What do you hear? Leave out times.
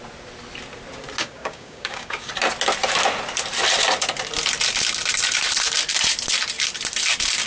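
A trading-card pack wrapper being torn open and crinkled by hand: a few separate clicks.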